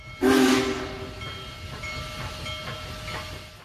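A short train horn blast, two notes sounding together, followed by a few seconds of steady train running noise with faint clicks that fades out just before the end.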